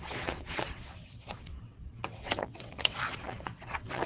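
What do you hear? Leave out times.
Paper pages of a softcover picture book being turned by hand: light rustling with a string of short crackles and flaps.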